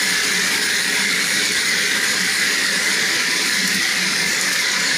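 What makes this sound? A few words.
model train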